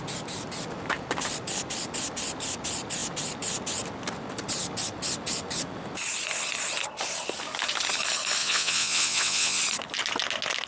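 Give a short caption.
A few faint ticks.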